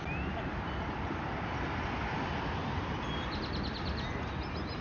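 City outdoor ambience: a steady rumble of distant traffic, with birds chirping over it and a quick run of chirps around three and a half to four and a half seconds in.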